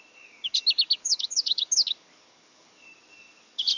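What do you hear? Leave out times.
Recorded songs of several small songbirds heard in turn. High, thin notes come first.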